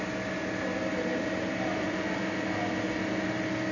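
Metal lathe running with its chuck spinning: a steady machine hum with several held tones.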